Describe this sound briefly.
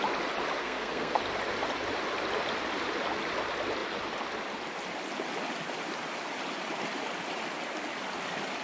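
Shallow rocky stream running over stones.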